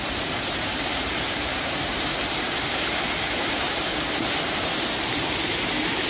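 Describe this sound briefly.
A row of small fountain jets splashing into a long pool: a steady rushing hiss that grows slightly louder.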